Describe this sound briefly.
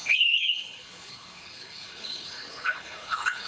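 African grey parrots calling.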